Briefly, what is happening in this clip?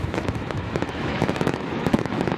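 Fireworks display going off in a dense, unbroken barrage.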